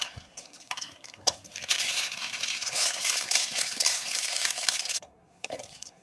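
A few clacks of a plastic drink cup on a counter scale, then ice and drink rattling in a plastic shaker cup shaken hard for about three seconds, stopping abruptly. Near the end come a few light clicks as jelly is spooned into a plastic cup.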